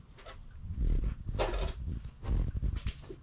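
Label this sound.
cat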